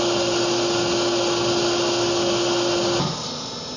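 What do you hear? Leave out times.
Haas UMC 750 SS five-axis CNC mill drilling aluminium under flood coolant: a steady hiss of coolant spray with a steady whine from the machine.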